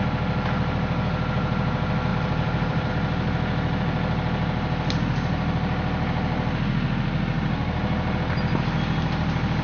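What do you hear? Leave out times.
RK 37 compact tractor's diesel engine running steadily under load while the tractor is stuck.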